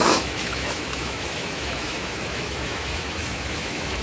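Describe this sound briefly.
Steady outdoor background hiss.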